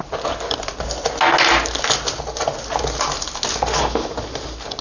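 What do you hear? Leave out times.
A small cardboard box being slit open and unpacked: a blade cutting its seals, cardboard and packaging rustling and crinkling, and light taps from handling.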